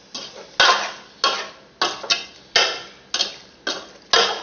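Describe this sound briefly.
Metal ladle stirring a thick beef and spice-paste mixture in a metal pot, clanking and scraping against the pot's sides and bottom.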